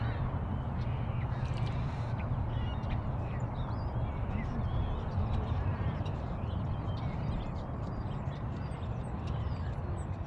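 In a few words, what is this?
bird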